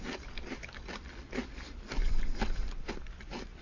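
Close-miked chewing of a crisp, buttery chocolate-chip coconut cookie, with small irregular crunches throughout. A louder low rumble comes about two seconds in.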